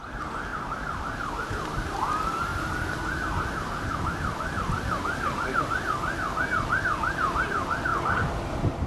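Fire engine siren sweeping quickly up and down, about three times a second, with one long rising wail held near the top about two seconds in. It then goes back to the fast sweep and stops about a second before the end, over a low rumble and wind on the microphone.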